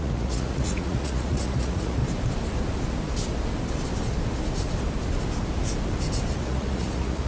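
Felt-tip marker writing on paper in a run of short, separate strokes over a steady low hum.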